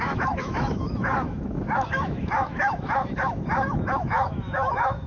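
A pack of foxhounds giving tongue: many short yelping and baying cries overlapping, about three or four a second.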